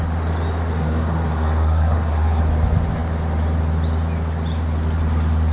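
Outdoor rural ambience: a steady low hum with faint, short high chirps of distant small birds scattered through the middle.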